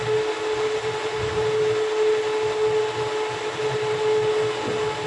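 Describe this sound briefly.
A motor running steadily, a constant whir with a strong, even hum.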